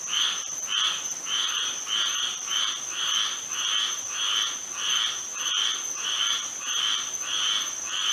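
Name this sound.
frog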